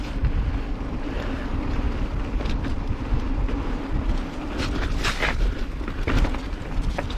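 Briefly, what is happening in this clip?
Mountain bike riding on a muddy trail: wind rushing over the camera microphone with steady tyre and trail noise, and a few sharp clicks and knocks from the bike.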